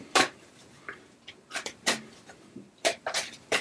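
Tarot cards being handled and laid down: about nine short, sharp clicks and snaps at irregular intervals.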